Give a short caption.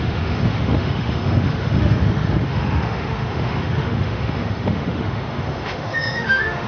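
Steady low road and engine rumble of a car driving through city traffic.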